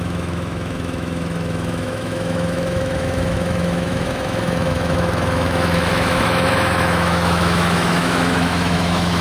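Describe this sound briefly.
Toro ProStripe 560 walk-behind rotary mower running steadily while cutting grass.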